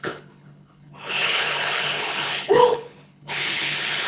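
A balloon being blown up by mouth: two long, breathy blows, the first about a second in and the second starting just over halfway through, with a brief voiced sound between them.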